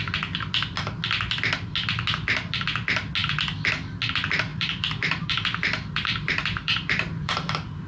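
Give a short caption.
Fast, continuous typing on a Morgan65 custom 65% mechanical keyboard fitted with lubed Holy Panda tactile switches and GMK keycaps.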